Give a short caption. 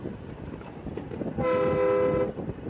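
Small ride-on railroad's open passenger cars rolling along the track, a steady rumble with wheel-on-rail clatter.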